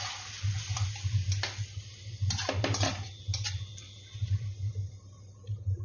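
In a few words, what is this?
wok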